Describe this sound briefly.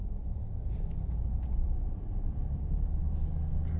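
Temsa Safir Plus coach's diesel engine running, a steady low rumble heard from inside the passenger cabin.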